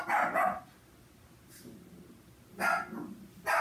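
Domestic dog barking: two short barks near the end, under a second apart.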